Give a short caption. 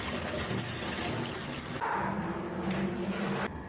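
Water running steadily, like a tap pouring into a sink or basin.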